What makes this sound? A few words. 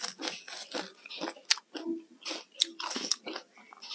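ice chewing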